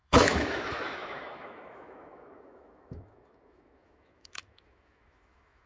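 A single shot from a scoped Ruger Super Redhawk revolver firing a 240-grain .44 Magnum round, its report echoing and dying away over about three seconds. A soft knock follows, then two sharp clicks near the end.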